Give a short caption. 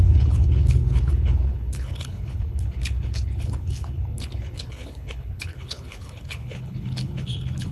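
Close-miked eating.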